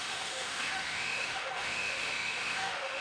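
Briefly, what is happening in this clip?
Cordless drill driving a hole saw up through a wooden panel.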